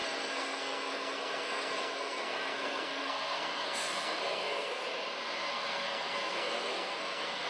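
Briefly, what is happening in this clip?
Radio-controlled scale construction machines running: a steady whine of their electric motors and hydraulic pumps.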